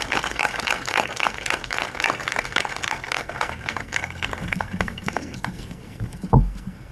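A small group clapping, the applause thinning out and stopping about five seconds in. A single low thump near the end.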